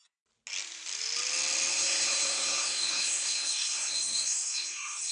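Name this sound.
angle grinder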